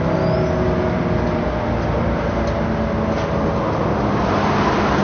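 Allertor 125 outdoor warning siren sounding a steady tone. The tone fades and swells as the rotating horn sweeps around, loudest about four and a half seconds in.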